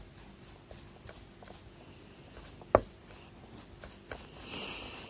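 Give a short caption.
Plastic air filter cover of a Shindaiwa T270 trimmer being handled and fitted against the engine housing: light scraping and rustling, with a few sharp plastic clicks and knocks.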